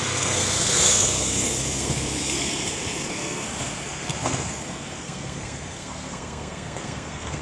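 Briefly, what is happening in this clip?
Street traffic.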